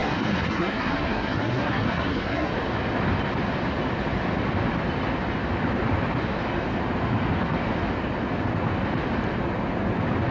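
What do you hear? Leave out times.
A freight train of tank cars rolling past.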